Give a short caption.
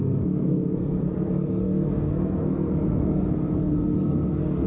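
Honda CBR250RR motorcycle engine running under way, a steady drone whose pitch steps up and down a few times as the throttle changes, with low wind rumble on the microphone.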